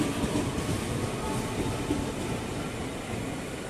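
An electric KRL commuter train running along the platform, a steady noise of wheels on the rails.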